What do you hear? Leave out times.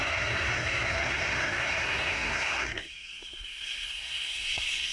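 Zip line trolley pulleys running along the steel cable, giving a whine that rises in pitch as the rider picks up speed and falls as they slow.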